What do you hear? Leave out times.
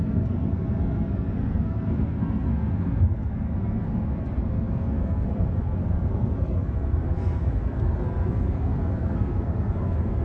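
Steady road and engine noise inside a car's cabin at motorway speed, a low rumble with tyre hiss.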